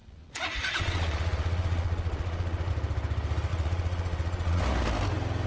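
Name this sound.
scooter engine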